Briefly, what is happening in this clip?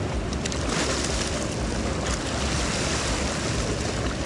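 Passing Horizon fast ferry running close by: a steady low engine rumble and rushing wake water, with wind buffeting the microphone.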